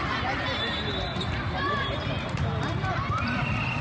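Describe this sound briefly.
Indoor volleyball match: the ball is struck in rallies with sharp knocks now and then, over players' shouts and calls and the constant chatter of a crowded hall with many courts in play.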